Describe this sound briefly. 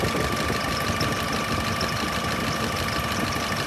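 Nissan ZD30 four-cylinder common-rail diesel engine idling steadily, heard up close from the open engine bay, with a thin steady whine running through most of it.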